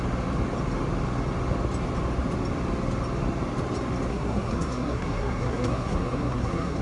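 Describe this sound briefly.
Tractor engine running at a steady speed, heard from inside the cab as a constant drone.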